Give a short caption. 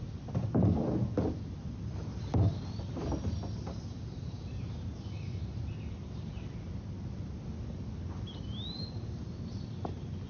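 Kayak paddling: knocks and watery splashes in bursts.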